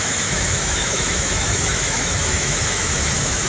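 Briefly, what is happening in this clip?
Cold lahar (a volcanic mudflow of water, mud and rock) surging down a river gorge: a loud, steady rushing.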